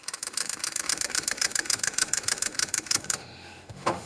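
A ratchet on a boat trailer clicking rapidly, about ten clicks a second, stopping after about three seconds; a short falling sound follows near the end.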